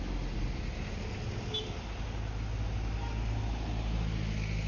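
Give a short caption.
Road traffic driving past: a light truck, cars, vans, a motorcycle and three-wheeler auto-rickshaws, engines running in a steady low rumble.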